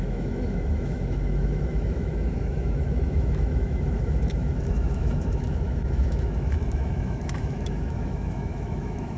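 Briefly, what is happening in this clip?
Airport shuttle driving.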